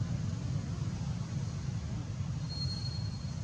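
Steady low rumble of wind buffeting the microphone, with one brief, thin high-pitched squeak about two and a half seconds in.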